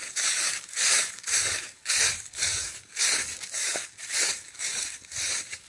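A hiker's footsteps crunching at a steady walking pace, about two steps a second.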